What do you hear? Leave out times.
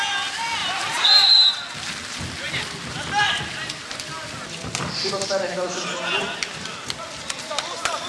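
Scattered voices of spectators and players shouting and calling at an outdoor football match, over a steady hiss of falling rain.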